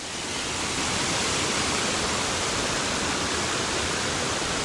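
Shallow mountain stream rushing over stones: a steady hiss of running water that fades in from silence at the start.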